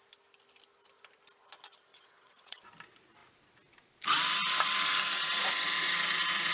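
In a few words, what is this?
drill press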